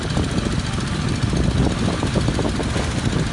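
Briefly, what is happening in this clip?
Boat engine running steadily as a low rumble, mixed with wind noise on the microphone.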